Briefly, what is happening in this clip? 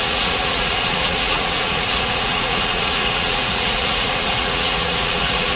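John Deere 4040 tractor's six-cylinder diesel engine running steadily, driving a grain auger that carries shelled corn from a dump truck's hopper up into a grain bin.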